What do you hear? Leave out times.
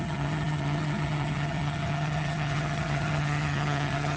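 Yanmar tractor's diesel engine running steadily under load, its pitch wavering only slightly, as it drives its steel cage wheels through deep paddy mud to break it up.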